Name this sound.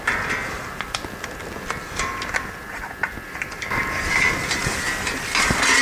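film reel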